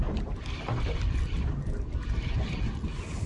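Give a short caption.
Wind rumbling on the microphone and choppy water against a small boat's hull, with a few light clicks from a spinning reel as a hooked snapper is wound in.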